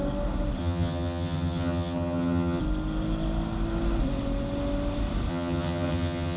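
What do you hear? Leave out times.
Tuned 2014 Nissan GT-R's twin-turbo V6, with aftermarket exhaust, heard from inside the cabin at track speed. Its pitch climbs through each gear and drops at each shift.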